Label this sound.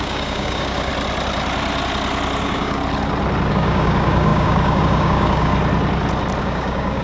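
truck engine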